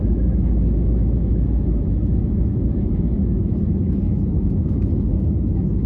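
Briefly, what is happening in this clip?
Airbus A320-family airliner's jet engines at full takeoff thrust, heard from inside the cabin, with the loud, steady rumble of the takeoff roll and climb-out.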